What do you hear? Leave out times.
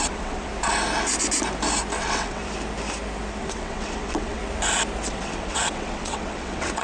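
Pencil scratching on paper in irregular strokes, some in quick runs of short scratches.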